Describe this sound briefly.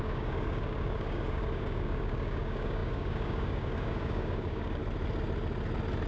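Class 40 diesel locomotive with English Electric 16-cylinder engine running under power as it approaches.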